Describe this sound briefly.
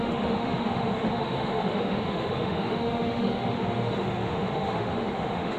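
Doha Metro Gold Line train running through a tunnel, heard from inside the car: a steady rumble of wheels and running gear with a faint steady whine.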